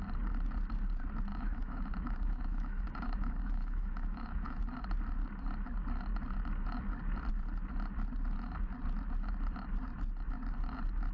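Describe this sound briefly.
Steady wind rush and road rumble on a camera mounted to a road bike riding at speed, with many small rattles and knocks from the road's vibration.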